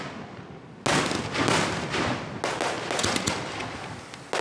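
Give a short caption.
Aerial firework shells bursting: a long run of sharp bangs, often two or three in quick succession, each trailing off in an echo.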